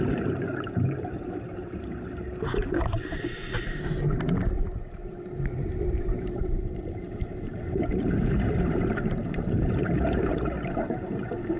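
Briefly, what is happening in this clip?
Underwater breathing through a scuba regulator, heard through the camera housing.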